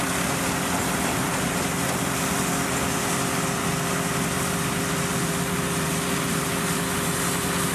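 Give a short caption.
Tractor towing a Dronningborg trailed combine harvester while it threshes: engines and threshing machinery running steadily with a constant droning hum.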